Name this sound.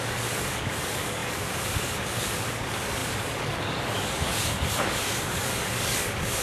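cloth rubbing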